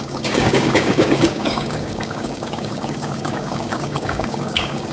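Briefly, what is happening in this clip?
Seafood sauce in a pot being worked with a utensil as half-and-half is added to thicken it, with liquid pouring and sloshing.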